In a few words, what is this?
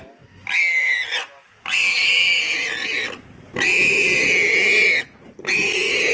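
warthog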